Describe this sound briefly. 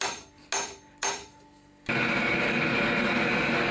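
A hand hammer beating a thin copper sheet on a small metal stake.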